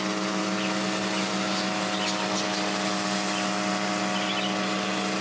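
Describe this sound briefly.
Remote-controlled crop-spraying helicopter running steadily, its engine and rotor giving a constant hum with a strong low tone.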